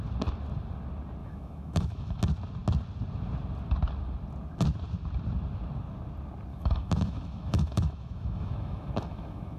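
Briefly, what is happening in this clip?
Aerial firework shells bursting in rapid succession.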